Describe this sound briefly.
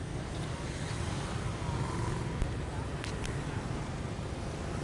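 Street traffic noise: a steady low rumble of passing vehicles.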